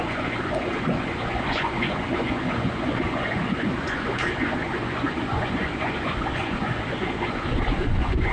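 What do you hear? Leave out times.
Scissors snipping folded paper, heard as faint short clicks over a steady background hiss, with several bouts of low rumbling handling noise that are the loudest sounds.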